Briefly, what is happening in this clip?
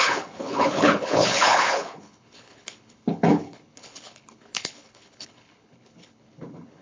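Vintage Bailey No. 7 jointer plane with a corrugated sole and its original Sweetheart iron taking long, thick shavings along a board edge.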